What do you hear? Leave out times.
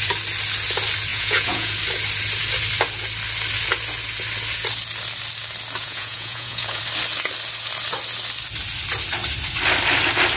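Chopped lemongrass sizzling as it is stir-fried in a metal wok on a gas stove, a metal spatula scraping and clicking against the pan.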